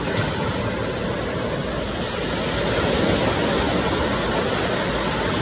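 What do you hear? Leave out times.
Sea surf.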